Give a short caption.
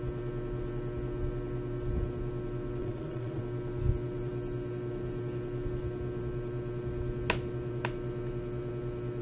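Steady low hum in a quiet room.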